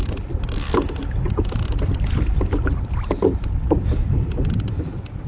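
Wind buffeting the microphone over water slapping against a kayak hull in choppy sea, with scattered small knocks and clicks.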